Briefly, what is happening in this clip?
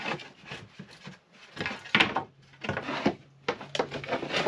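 Timber frame strips being handled and pushed into place, wood scraping and knocking irregularly.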